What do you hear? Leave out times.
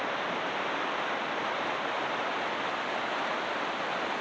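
Fast river water rushing over rocks in white-water rapids: a loud, steady rush of water.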